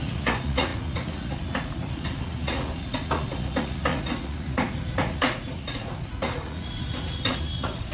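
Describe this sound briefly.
Steel spatula stirring and scraping a frying onion, tomato and green chilli masala in a small steel pan, with repeated clinks of metal on metal over a steady sizzle.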